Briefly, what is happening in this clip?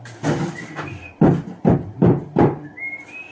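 Hand tool worked against the ceiling: bursts of rapid scraping and knocking strokes separated by pauses, with a few brief high rising-and-falling squeaks in between.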